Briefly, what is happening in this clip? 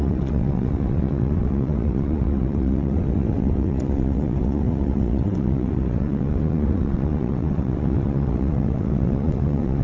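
Airliner cabin noise in flight: the steady roar of engines and airflow heard from a passenger seat.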